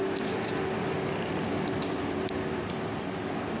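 Low, steady room background noise with a faint hum, broken by two small sharp clicks, one about halfway through and one just before the end.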